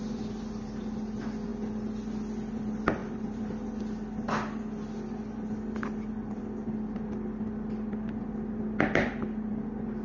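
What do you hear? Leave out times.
A steady low electrical hum under a handful of short knocks from a wooden spatula striking the side of a plastic mixing bowl while thick cream filling is folded.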